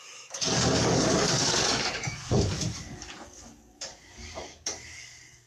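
Old elevator's hoist machinery starting after a car button is pressed: a loud rushing whir about half a second in that fades off, then a low steady motor hum with a few sharp relay clicks as the car runs.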